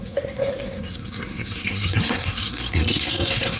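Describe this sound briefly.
Sliced onions frying in hot oil in a pot, stirred with a wooden spoon. It starts quiet with a single click.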